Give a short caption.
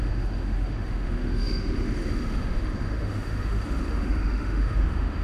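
Road traffic.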